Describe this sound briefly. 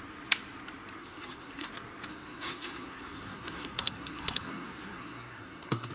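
Hard plastic Panasonic VCR remote controls clicking and knocking against each other as they are handled, in scattered sharp clicks.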